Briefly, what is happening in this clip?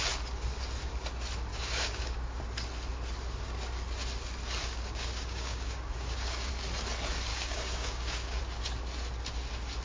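Paper wrapping rustling and crinkling in irregular short bursts as succulent cuttings are unwrapped and handled, over a steady low hum.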